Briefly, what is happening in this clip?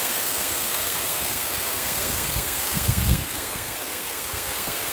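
Steady rush of a waterfall falling through its icy, partly frozen cascade into a pool.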